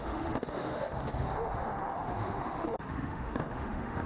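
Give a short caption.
Skateboard wheels rolling on rough asphalt, with the sharp clacks and slaps of a board and skaters falling onto the pavement.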